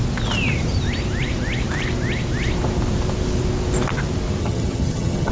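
A bird singing faintly, a run of about seven quick down-slurred whistled notes, then a single sharp high click. Just before the end a female northern cardinal starts splashing in a shallow bird bath.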